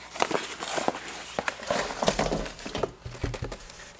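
Cardboard shipping box being opened and handled: a run of scattered cardboard rustles, scrapes and light knocks.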